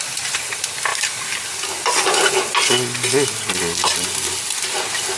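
Diced chicken frying and sizzling in a small nonstick saucepan while a wooden spoon stirs it, with scattered clicks and scrapes of the spoon against the pan.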